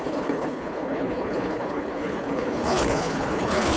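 NASCAR Cup cars running on the track, heard as a steady engine and track noise under the broadcast, swelling about three seconds in as cars go by.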